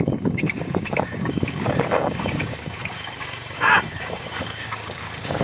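Harnessed water buffalo stepping through flooded paddy mud, their hooves squelching and splashing in uneven steps. A short louder call comes a little over three and a half seconds in.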